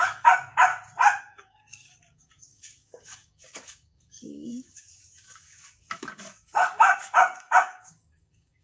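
A dog barking in two quick runs of four barks, one at the start and another about seven seconds in.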